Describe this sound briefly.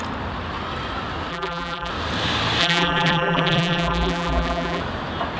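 Steady road traffic noise.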